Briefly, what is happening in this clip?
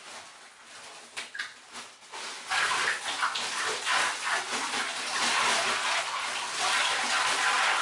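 Bagged ice cubes being emptied into a bathtub of cold water.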